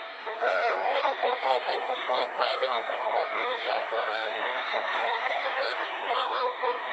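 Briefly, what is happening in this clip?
Two-way radio voice transmissions heard through a narrow-band receiver.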